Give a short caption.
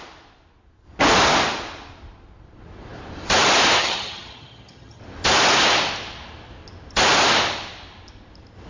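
A .22 calibre semi-automatic target pistol firing single shots at a steady slow pace, about twelve in all, each crack trailing off in the echo of an indoor range.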